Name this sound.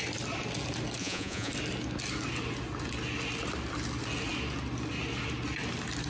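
plastic bag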